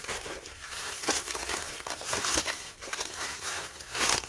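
Bubble wrap and plastic wrapping crinkling and rustling as a packed item is unwrapped by hand, a run of irregular crackles.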